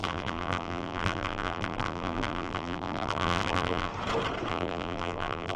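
Heavy rain pelting a car's windscreen and body, heard from inside the car as a loud, dense hiss full of small crackling hits.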